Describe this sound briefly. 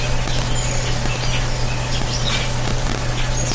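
Steady low electrical hum on the recording, with faint scattered clicks and crackle and a few faint, short high chirps.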